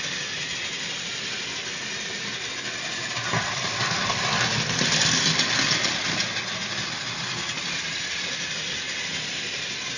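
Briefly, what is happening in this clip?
Plarail E1 series Max Shinkansen toy train running on plastic track.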